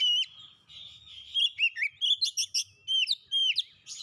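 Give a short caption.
A male Oriental magpie-robin singing: phrases of quick, sweeping whistled notes, one burst after another with short pauses between.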